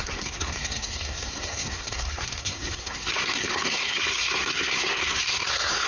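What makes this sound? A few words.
pouring water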